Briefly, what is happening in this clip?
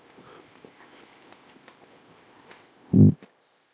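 Whiteboard eraser rubbing across a whiteboard, a faint scuffing wipe.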